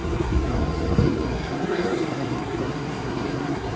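Steady low rumble and hum of machinery in a factory hall, with a faint knock about a second in.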